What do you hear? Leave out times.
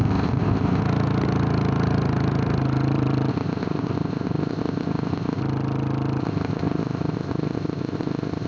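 A 2021 Husqvarna 701 Supermoto's single-cylinder engine, breathing through a Wings aftermarket exhaust, running steadily under way.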